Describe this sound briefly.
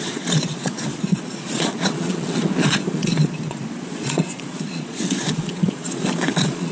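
A serrated steel hand digger cutting and scraping into turf and soil, with irregular sharp crunches as it slices through roots and earth.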